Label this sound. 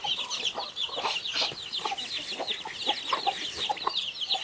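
chicken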